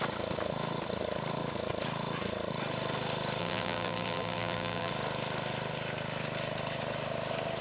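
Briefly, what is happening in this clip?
Small engine of a walk-behind two-wheel tractor running, driving a rotary brush that sweeps the ice.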